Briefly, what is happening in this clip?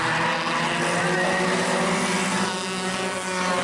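A pack of compact race cars lapping a short oval track, their engines revving and easing in overlapping tones.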